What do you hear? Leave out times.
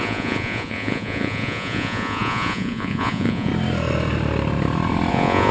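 Dirt-bike engine running at low revs: the single-cylinder four-stroke of a Honda XR 250 Tornado.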